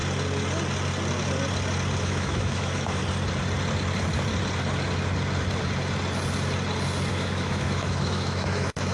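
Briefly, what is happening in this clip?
Steady low hum of an idling engine, with a couple of faint clicks.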